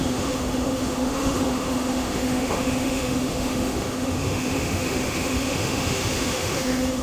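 Potter's wheel motor humming steadily while wet hands shape the spinning clay, with a soft wet swishing of hands on clay over the hum.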